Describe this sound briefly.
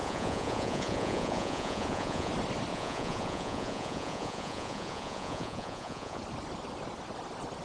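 Sea surf breaking and washing over flat rock ledges.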